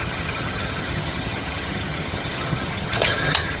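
Low, even room hiss for about three seconds, then near the end a short rustle and a single sharp click.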